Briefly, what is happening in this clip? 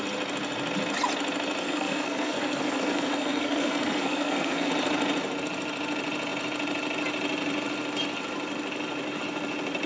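Metal lathe running steadily while a single-point cutting tool bores the inside of a heavy truck wheel hub, the machine's hum mixed with the rough noise of the cut.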